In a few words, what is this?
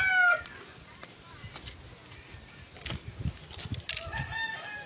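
rooster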